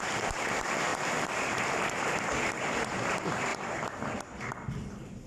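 Audience applauding, a dense patter of claps that thins out and dies away about four and a half seconds in.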